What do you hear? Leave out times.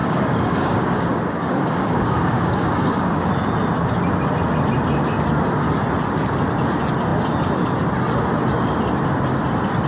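Steady outdoor background noise with indistinct voices talking at a distance.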